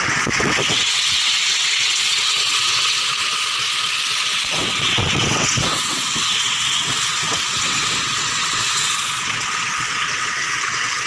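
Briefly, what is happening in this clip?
Beef tapa slices simmering in their soy-sauce and vinegar marinade in a frying pan, the liquid bubbling and sizzling with a steady hiss that swells in spells. A few short knocks break through now and then.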